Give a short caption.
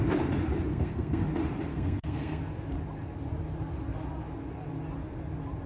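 Passenger train running past on the adjacent track.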